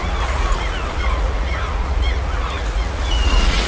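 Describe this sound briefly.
A flock of birds calling, many short overlapping calls at once over a steady low rumble. A few brief rushing whooshes break through.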